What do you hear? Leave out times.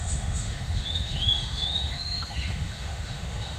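Small birds chirping, with many short high chirps in scattered runs, over a steady low rumble.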